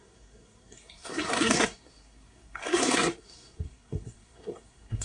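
A taster slurping red wine, drawing air through a mouthful twice about a second and a half apart, each an airy slurp of about half a second, followed by a few soft mouth clicks near the end.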